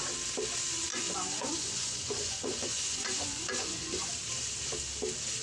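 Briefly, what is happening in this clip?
Pork belly cubes and tomato sizzling in their own rendered fat in a frying pan. A wooden spatula stirs them, knocking and scraping against the pan many times.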